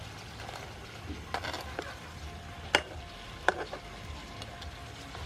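Lobster pieces in sauce sizzling in a frying pan while a metal spatula stirs and turns them, scraping and clicking against the pan. The two sharpest knocks come about three seconds in and again a moment later.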